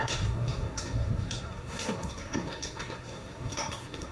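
Scattered light clicks and taps of chopsticks against a ceramic rice bowl as someone eats from it.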